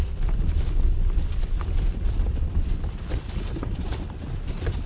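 Wind rumbling on the microphone of a loaded touring bicycle riding along a dirt road, with many scattered clicks and crunches from the tyres on the loose surface.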